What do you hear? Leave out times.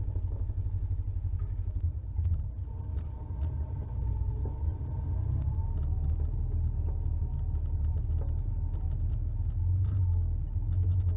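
Four-wheeler (ATV) engine running as it rides a rough trail, heard from a camera mounted on the front of the machine: a loud, steady low rumble with frequent knocks and rattles from the bumpy ground.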